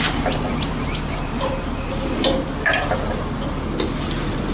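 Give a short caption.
Small birds chirping in the background, with a few sharp clicks and taps from hands working on the garden tractor's engine parts. A faint steady low hum runs underneath.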